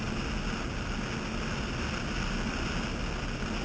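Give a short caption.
Offshore racing catamaran running flat out: a steady drone of its engines mixed with the rush of wind and spray.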